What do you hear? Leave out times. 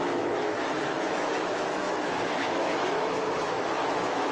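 360 winged sprint cars racing, their V8 engines making a loud, steady drone whose pitch wavers as the cars throttle through the turns.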